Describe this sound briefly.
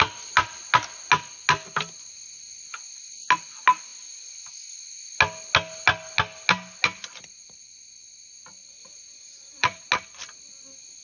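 A blade chopping bamboo in quick runs of a few sharp strokes with pauses between. A steady, high insect drone runs underneath.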